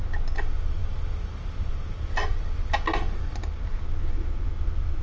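About six scattered, short clicks from working a computer's mouse and keyboard, over a low steady hum.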